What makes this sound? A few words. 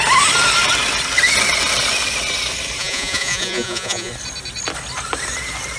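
RC car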